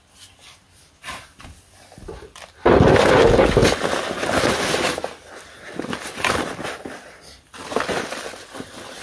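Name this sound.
shovel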